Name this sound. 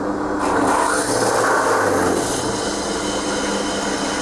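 drill press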